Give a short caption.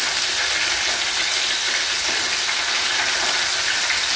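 Chicken pieces, already golden brown, deep-frying in hot oil in a pot: a steady sizzle with fine crackling throughout.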